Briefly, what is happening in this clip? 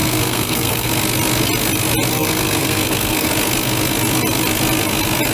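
A small liquid-circulation pump and an ultrasonic cleaning bath run together, giving a steady hum with a hiss over it as water circulates through the tank.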